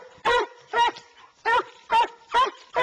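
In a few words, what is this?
dog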